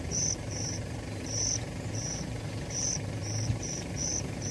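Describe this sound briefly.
An insect chirping steadily.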